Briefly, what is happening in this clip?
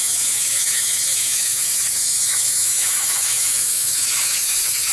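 Steady high hiss of steam jetting from the hand-held nozzle of a Scarpavapor steam-cleaning machine, held against a leather jacket, running without a break.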